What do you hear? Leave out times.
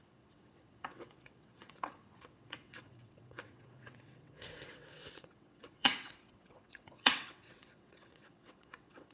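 Close-miked eating: a person chewing and biting through pork noodle soup, with many short soft clicks and a few louder brief noisy bursts scattered through.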